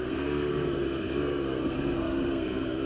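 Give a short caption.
KTM two-stroke dirt bike engine running under way on a trail, its pitch rising and falling as the throttle is rolled on and off.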